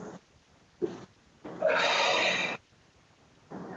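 One audible exhale, a breathy rush of air about a second long starting near two seconds in, as a person rolls on a mat during a Pilates rolling exercise. A faint short tick comes about a second in.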